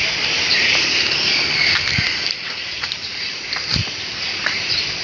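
Steady chorus of insects, a continuous high buzz, with a few light clicks and two soft thumps partway through.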